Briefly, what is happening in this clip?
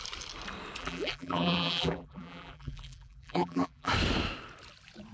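A spinning reel being wound while a metal jig is worked from a small boat, with water sloshing around the hull. Short loud bursts of a man's voice cut in several times.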